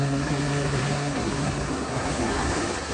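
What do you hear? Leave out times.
Suzuki scooter's engine running steadily as it rides along.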